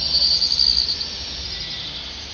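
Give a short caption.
Small birds chirping.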